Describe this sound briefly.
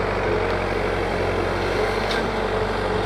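Diesel engine of a Caterpillar backhoe loader running steadily while its arm digs and lifts a bucket of earth.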